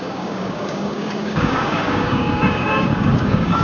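Busy street noise of a crowd and traffic, with voices. It gets suddenly louder and denser about one and a half seconds in, with some held tones.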